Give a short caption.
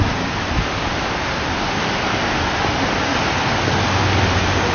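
Wind buffeting the microphone over a steady hiss of outdoor street noise.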